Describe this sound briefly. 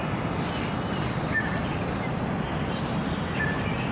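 Woodland ambience: a steady background hiss with many short chirps and calls from small birds scattered throughout.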